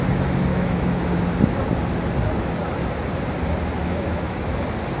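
Crickets trilling steadily at a high pitch, over a low rumble.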